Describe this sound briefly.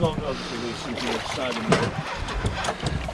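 Indistinct talking, in short broken phrases, over a low steady rumble.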